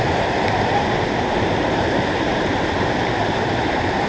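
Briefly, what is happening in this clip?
Small forest stream running over rocks and little cascades.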